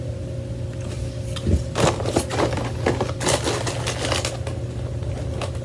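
Snack packaging crinkling as it is picked up and handled, a quick run of crackles starting about one and a half seconds in and dying away shortly before the end.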